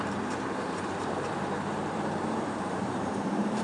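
Motorcycle engine running steadily at low speed, a low, even hum under a wash of noise.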